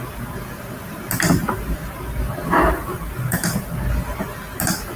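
Three faint computer mouse clicks, each a quick double tick, spaced about a second or two apart.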